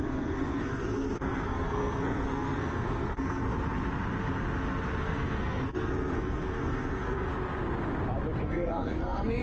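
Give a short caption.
Wind buffeting the microphone of a moving electric scooter, over a steady electric motor hum whose pitch drifts slowly up and down with speed.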